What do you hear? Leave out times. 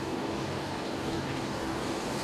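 Fire engines' motors running steadily to pump water, a constant low hum over a rushing background of the blaze and hose streams.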